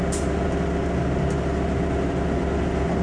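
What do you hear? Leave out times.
LiAZ-5292.65 city bus under way, its engine and drivetrain making a steady drone.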